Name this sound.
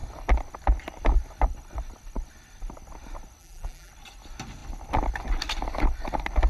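footsteps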